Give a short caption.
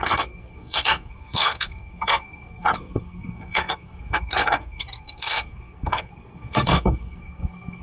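Aluminium bars and small plastic parts being handled and set down on a stone floor.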